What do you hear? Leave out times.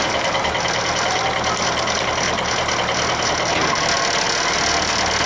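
Evinrude outboard motor idling.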